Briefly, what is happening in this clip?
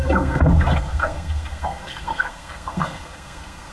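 Water sloshing against a small boat, with a steady low rumble and scattered knocks and clatters of handling on the hull.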